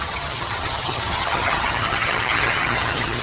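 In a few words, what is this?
running water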